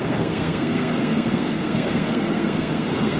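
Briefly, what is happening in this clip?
Freight train of hopper wagons passing close by at speed, hauled by diesel locomotives: a steady, loud rumble of wheels on rails with clattering over rail joints. High-pitched wheel squeal comes and goes several times as the wagons roll past.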